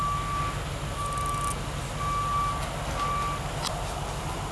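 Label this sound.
backup alarm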